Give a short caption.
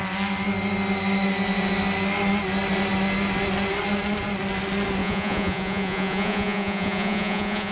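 Cheerson CX-20 quadcopter's four brushless motors and propellers whirring in flight, heard close up from the camera on the airframe.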